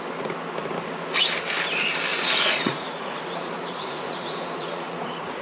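Baitcasting reel's spool whirring as a cast pays out line, rising and then falling in pitch for about a second and a half and ending with a short knock. Insects buzz steadily behind it, with a repeating high chirp.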